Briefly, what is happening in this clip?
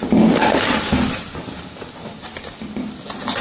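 A sheet of origami paper being folded and creased by hand on a wooden tabletop: irregular rustles and scrapes as fingers and fingernails slide along the paper and press the creases down, in short strokes with pauses between them.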